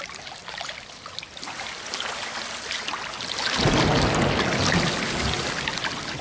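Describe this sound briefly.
Ocean surf washing onto a beach in slow swells.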